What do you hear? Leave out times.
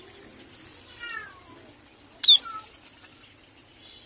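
Society finches calling at the nest.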